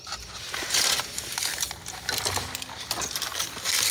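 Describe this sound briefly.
A person chewing French fries close to the microphone, with wet mouth sounds and small clicks.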